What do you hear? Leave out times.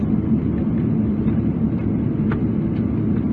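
Steady low rumble inside the cabin of a Boeing 777-300ER taxiing, its GE90 engines at low taxi thrust. The level holds even throughout, with no spool-up.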